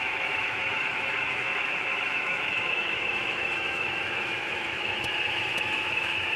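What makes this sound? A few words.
model train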